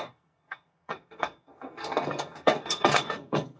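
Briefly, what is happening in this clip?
Metal clanking and rattling of scaffold gear being handled: a few single knocks.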